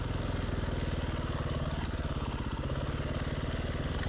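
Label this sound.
motorcycle engine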